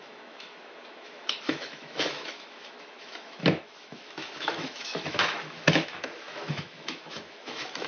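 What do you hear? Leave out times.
Canvas tool roll packed with metal hand tools being pushed into a plastic Milwaukee Packout rolling tool chest and bags rearranged inside it: irregular clinks and knocks of tools against the plastic, with rustling fabric.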